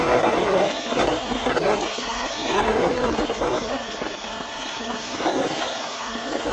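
Storm waves breaking and seawater rushing and churning through a flooded street, loud and surging in swells, with strong wind buffeting the microphone.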